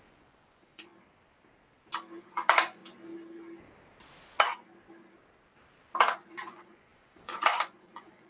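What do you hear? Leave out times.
Plastic markers being handled in a cup and their caps pulled off and snapped back on: an irregular run of sharp plastic clicks and clacks, about a dozen.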